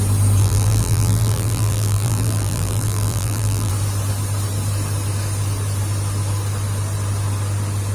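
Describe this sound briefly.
Front-loading washing machine running mid-wash.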